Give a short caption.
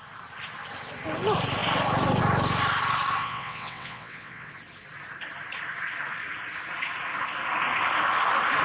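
Outdoor ambience with faint, scattered bird chirps. Three long swells of broad noise rise and fall.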